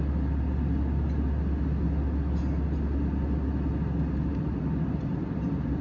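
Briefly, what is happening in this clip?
Steady in-flight cabin noise of an Airbus A321, heard beside its CFM56 turbofan engine.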